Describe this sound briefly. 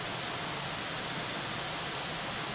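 Steady hiss of static, even and unbroken throughout, strongest in the high range, with no bird calls or other events standing out.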